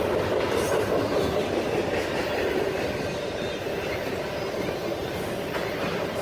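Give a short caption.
Double-stack intermodal train's well cars rolling past: a steady rumble and rattle of steel wheels on rail that swells and eases as the cars go by, with a few brief high squeals from the wheels.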